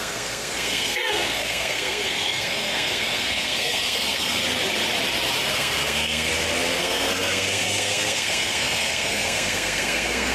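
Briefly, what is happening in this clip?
Road traffic: a steady noise of cars and engines.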